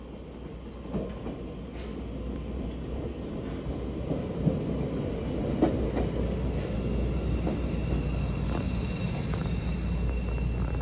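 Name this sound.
subway train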